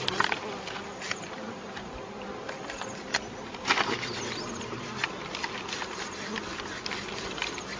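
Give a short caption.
Bees buzzing steadily around a nest in the ground, with scattered light clicks and rustles.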